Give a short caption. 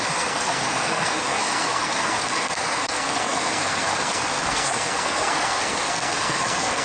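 Shallow rocky stream: water flowing steadily over and between stones, with a constant rushing sound.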